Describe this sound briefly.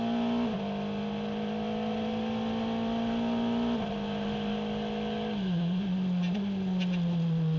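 Formula Renault 2.0 race car's two-litre four-cylinder engine heard onboard at high revs, the pitch stepping down at each upshift.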